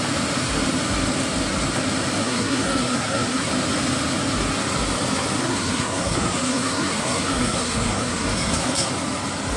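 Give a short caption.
Pot of fish soup boiling on the stove, a steady hiss and bubbling with soft irregular low thuds, while it is skimmed with a mesh strainer.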